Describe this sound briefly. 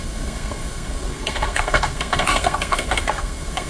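Typing on a computer keyboard.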